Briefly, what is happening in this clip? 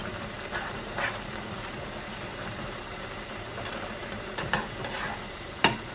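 A metal ladle stirring a pot of simmering pork and bean-sprout stew as doenjang is mixed in, knocking irregularly against the pot with about a dozen sharp clinks over the steady hiss of the bubbling broth.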